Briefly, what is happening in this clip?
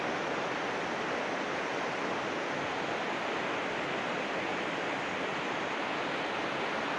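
Steady rushing of river water, an even hiss that holds at one level throughout.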